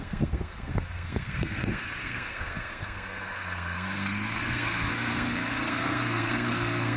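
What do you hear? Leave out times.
Four-wheel-drive pickup's engine revving hard under load as it climbs a steep, loose-dirt slope, its pitch rising and falling with the throttle. Knocks and bumps come first.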